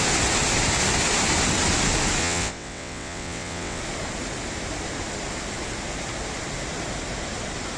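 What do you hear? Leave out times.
Mountain stream rushing over rocks, a loud, steady rush of white water.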